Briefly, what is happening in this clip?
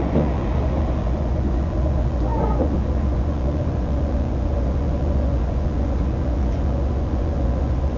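Odakyu Line commuter train running at speed, heard from inside the passenger car: a steady low rumble of wheels on rail with a constant hum.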